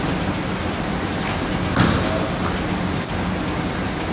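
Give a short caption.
A basketball bouncing and being caught on a hardwood gym floor: four sharp thuds that echo around the hall. Between them come several short, high sneaker squeaks on the court.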